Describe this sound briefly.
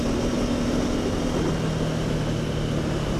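Motorcycle engine running on the move, its pitch slowly rising and falling with the throttle, under steady wind rush on the microphone.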